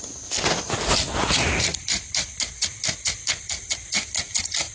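Ferrocerium rod scraped with a steel striker: a few longer scrapes, then quick, even strokes at about four a second.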